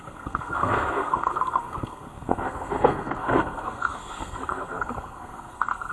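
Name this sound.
water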